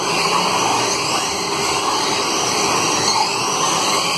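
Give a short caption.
Several 1/24-scale slot cars racing round a multi-lane track, their small electric motors whining steadily, the pitch rising and falling again and again as they run through each lap.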